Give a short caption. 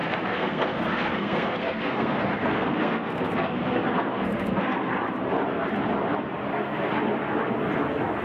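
Yakovlev Yak-130 jet trainer's twin turbofan engines, heard as continuous, loud jet noise from the aircraft flying aerobatic manoeuvres, swelling and easing slightly as it turns.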